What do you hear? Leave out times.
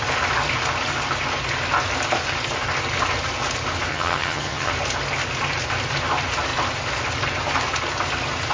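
Karaage chicken pieces deep-frying in hot oil.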